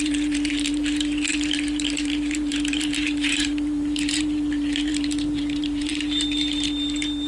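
A crystal singing bowl ringing on with one steady, pure low tone that slowly fades. Over it comes light, irregular rattling and clicking, busiest in the first half, with a faint high ringing tone joining about two-thirds of the way in.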